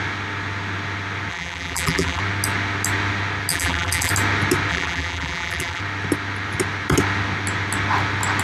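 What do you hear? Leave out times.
Irregular clicks of a computer mouse and keyboard, some in quick clusters.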